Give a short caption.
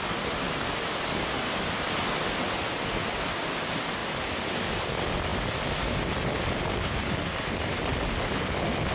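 Muddy river in flood rushing past concrete bridge piers: a steady, loud rush of turbulent water.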